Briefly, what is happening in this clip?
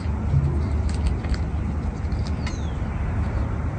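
Hand pruning shears snipping succulent stems.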